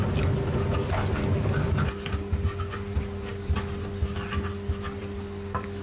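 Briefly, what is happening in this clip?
A pestle pounding and grinding chillies, shallots and garlic with salt in a mortar (cobek and ulekan) as sambal is made.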